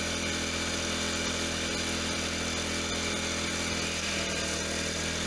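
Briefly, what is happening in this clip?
Poulan Pro lawn tractor engine running steadily at travelling speed, a constant hum with no break.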